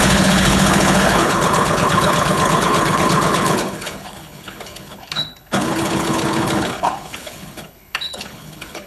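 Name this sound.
sewing machine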